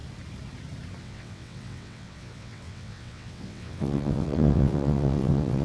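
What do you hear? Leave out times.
Thunder rolling over steady rain.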